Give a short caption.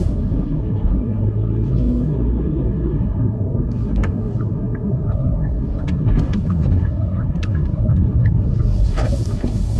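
Low, steady rumble of a Hyundai Kona Hybrid on the move, heard inside the car, with scattered small clicks and knocks.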